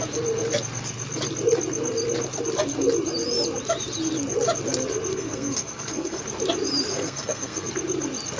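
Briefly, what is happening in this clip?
A flock of domestic plosur racing pigeons cooing, several birds overlapping without a break.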